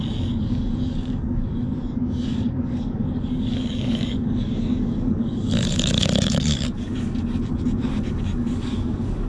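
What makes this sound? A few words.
dog snoring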